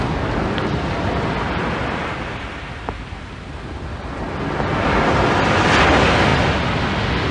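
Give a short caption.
Surf breaking on a sandy beach.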